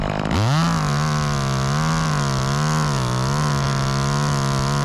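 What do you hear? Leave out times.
Top-handle chainsaw idling.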